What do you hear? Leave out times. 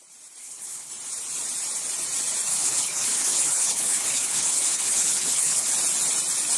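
Water of a small waterfall falling and trickling over rock.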